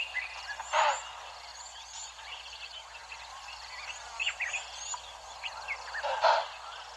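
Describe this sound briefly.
Many wild birds chirping and calling, short and sliding calls overlapping all through, over a steady outdoor hiss.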